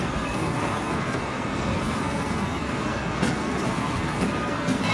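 CNC servo pipe-bending machine running as it bends a metal pipe: a steady machine noise with a few faint clicks.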